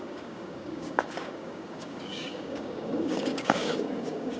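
Two sharp knocks of practice longswords striking each other, about two and a half seconds apart, the second louder. A bird calls briefly between them over a steady low background hum.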